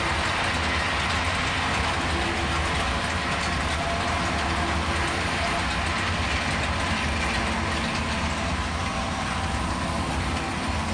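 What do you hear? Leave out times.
Model train running steadily up a helix, a single locomotive pulling fifteen weighted cars and a lighted caboose, with the wheels running on the rails. The train is loaded to about the limit of what one locomotive can pull.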